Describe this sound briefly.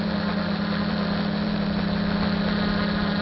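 Quadcopter's 2212 1000KV brushless motors and propellers buzzing steadily in flight, heard from the drone's own camera.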